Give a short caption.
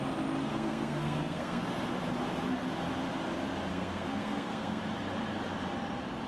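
Diesel railcars at a station: a Stadler RegioShuttle's underfloor diesel engine running as the railcar pulls away.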